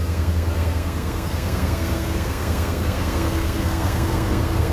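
A dive boat's onboard machinery running: a steady low drone, with a fainter higher hum that comes and goes over it.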